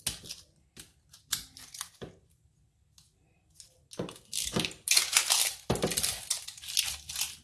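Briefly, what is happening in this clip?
Outer wrapper layer being peeled and torn off an LOL Surprise toy ball, in irregular tearing and crinkling rips.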